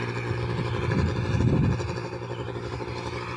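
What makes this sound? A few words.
combine harvester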